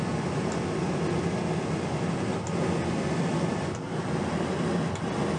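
Newly installed Coleman Mach rooftop air conditioner on its first test run, its blower moving air steadily and loudly through the free-blow ceiling assembly. A few faint clicks come from its control knob being turned.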